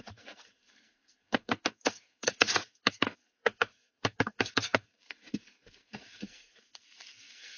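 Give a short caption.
Hand-sawing a wooden board: runs of quick rasping saw strokes broken by pauses, with knocks and scrapes as the wood is handled.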